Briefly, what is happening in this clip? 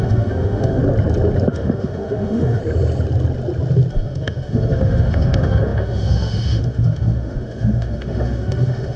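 Scuba regulator breathing recorded underwater.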